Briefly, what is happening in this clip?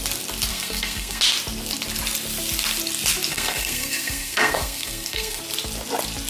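Oven-baked chicken pieces frying in hot oil in a frying pan: a steady sizzle.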